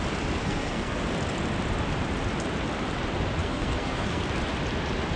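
Steady rushing of a mountain river: an even hiss with no separate events.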